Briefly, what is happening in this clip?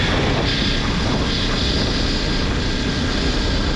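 Honda CBR250R's single-cylinder engine running under way, its pitch rising and falling as the rider works the throttle, over a steady rush of riding noise.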